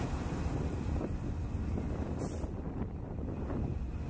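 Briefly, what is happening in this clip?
Sri Lanka Railways M6 class diesel locomotive's engine running steadily, a dense low sound, with wind buffeting the microphone.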